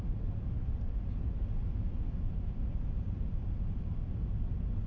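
Steady low rumble of a four-engined jet airliner heard from inside the passenger cabin on approach to landing: engine and airflow noise, even throughout with no separate events.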